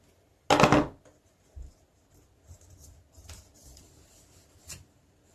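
Hands spreading grease onto 3D-printed plastic mould pieces: faint rubbing and handling sounds with a few light clicks, and one brief louder scuff about a second in.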